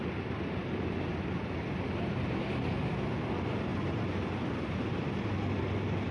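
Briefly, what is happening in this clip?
Steady machinery noise.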